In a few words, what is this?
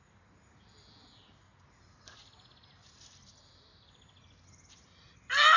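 kiai shout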